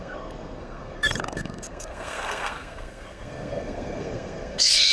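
Small waves washing onto a sandy beach, a steady wash of surf. About a second in there is a short falling tone with a quick rattle of clicks, and near the end a louder burst of hissing noise.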